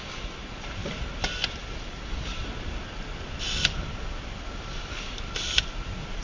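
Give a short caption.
Assembly-line factory noise.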